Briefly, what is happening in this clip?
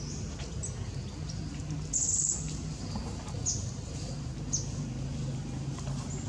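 Small birds chirping.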